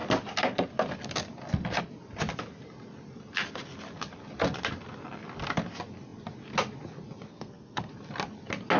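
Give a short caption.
Cardboard Pokémon TCG V box being opened and its plastic packaging handled: irregular crinkling, rustling and clicking of cardboard and plastic.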